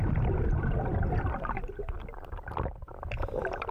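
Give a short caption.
A scuba diver breathing through a regulator underwater.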